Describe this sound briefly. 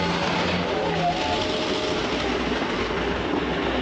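A loader's diesel engine running under load while it pushes snow with its snow wing.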